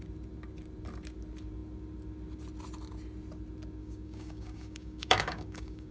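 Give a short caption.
Fluffy pink slime stretched, squeezed and pulled apart by hand: irregular sticky crackling, rubbing and sharp tearing snaps.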